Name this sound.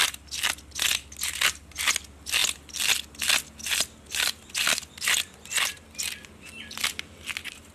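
fish scaler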